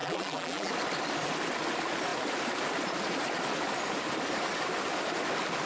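Rushing water of a small waterfall and stream, a steady, even splashing hiss.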